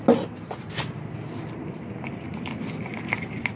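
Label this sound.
stirring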